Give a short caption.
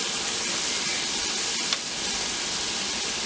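Flour-breaded chicken fillets sizzling steadily as they shallow-fry in hot oil in a skillet.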